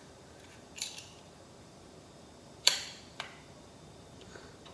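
A knife scraping on a plate about a second in, then clicking sharply against it and once more lightly as tofu is cut.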